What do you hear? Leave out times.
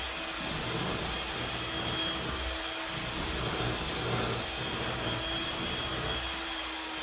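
Electric hand mixer switching on and running steadily, its beaters working butter into flour and dry ingredients until the mix goes sandy, with irregular knocks of the beaters against the stainless steel bowl.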